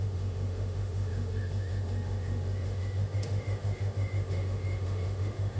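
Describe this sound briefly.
JCB tracked excavator's diesel engine running with a steady low drone, its level pulsing as the hydraulics work the arm and bucket in the mud.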